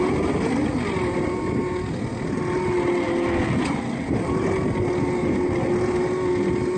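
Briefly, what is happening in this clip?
Compact track loader's engine and hydraulics working a backhoe attachment as it digs and lifts a bucket of soil, with a whine that rises and falls in pitch under the changing load.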